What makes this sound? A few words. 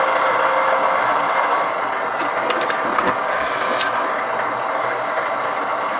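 drill press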